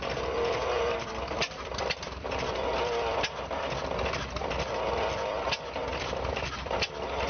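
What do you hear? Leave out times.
Standard Pump & Engine Co vertical hit-and-miss gas engine running.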